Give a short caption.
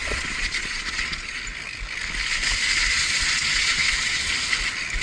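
Mountain bike riding down a dirt forest trail: tyres rolling over the ground with frequent sharp clicks and rattles from the chain and frame over bumps. A rushing hiss swells and fades a few times as the speed changes.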